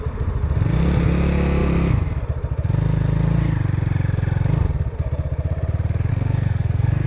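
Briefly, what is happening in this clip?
Honda C90 step-through motorcycle's small single-cylinder engine, heard from the rider's seat.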